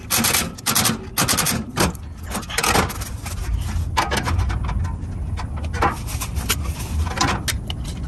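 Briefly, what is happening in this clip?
Cordless drill-driver running bolts through the fan grille into a replacement condenser fan motor.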